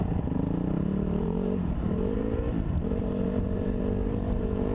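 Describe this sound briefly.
2005 Honda CRF250R's single-cylinder four-stroke engine pulling away and riding a dirt trail.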